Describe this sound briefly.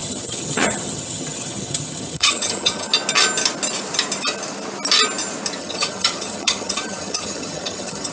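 Chopped onion and garlic sautéing in oil in a stainless steel saucepan, with a steady sizzle.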